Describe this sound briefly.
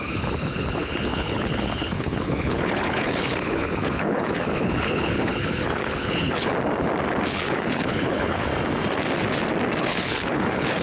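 Wind rushing over the microphone of a moving motorcycle, with the bike's running and road noise underneath and a few short high tones.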